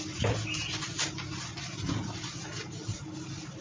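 A plastic French curve ruler being handled and set down on fabric over a table: a few short taps and knocks, the sharpest at the start, another about half a second in and one just after a second, then faint rustling and scraping as it is shifted into place.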